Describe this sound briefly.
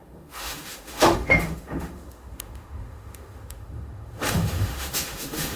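Lift doors moving.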